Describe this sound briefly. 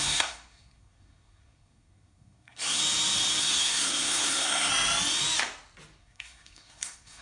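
Cordless drill boring 3.5 mm pilot holes into a timber frame.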